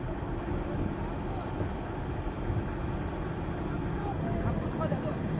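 Steady low rumble of armoured military vehicles driving on a road, with faint voices briefly about four and a half seconds in.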